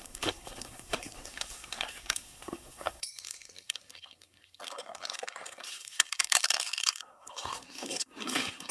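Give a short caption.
Close-miked chewing and crunching of a soft chocolate chip cookie filled with chocolate spread, with many short crackly bites and chews.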